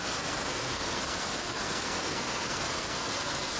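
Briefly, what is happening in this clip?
Fast-flowing water rushing, a steady loud noise that stays constant throughout.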